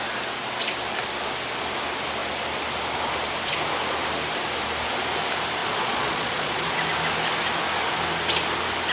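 Steady outdoor background hiss, with a few brief, sharp high chirps or clicks: one about half a second in, one about three and a half seconds in, and two close together near the end.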